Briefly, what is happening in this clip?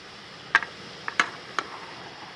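A metal ladle clinks and scrapes against a wok in scattered sharp knocks over a steady hiss.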